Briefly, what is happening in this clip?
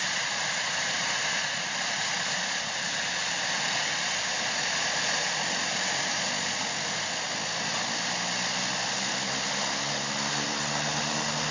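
Piper M600's Pratt & Whitney PT6A turboprop engine starting.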